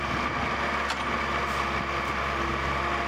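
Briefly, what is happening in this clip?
Heavy diesel engines run steadily under load with a high-pitched whine, as an excavator works to free a ten-wheel dump truck stuck in mud.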